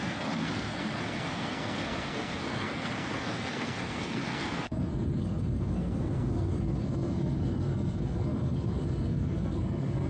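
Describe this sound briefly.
Heavy hailstorm: a dense, steady roar of hailstones pelting roofs and streets.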